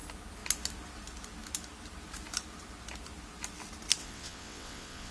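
Small scattered clicks and taps of a brass padlock core and a small hand tool being handled, about one a second, with one sharper click late on, as work starts on taking off the core's retaining clip.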